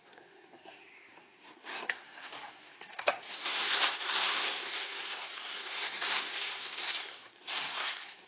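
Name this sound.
tissue paper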